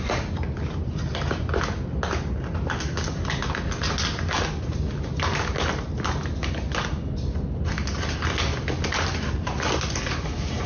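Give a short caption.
Dry corn muffin mix being shaken out of cardboard boxes into a glass mixing bowl: rustling of the box and falling mix in spells, with many small taps and clicks.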